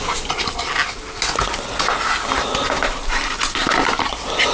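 Cardboard collector box being handled and opened with gloved hands: scattered light rustles, scrapes and small taps, busiest about four seconds in.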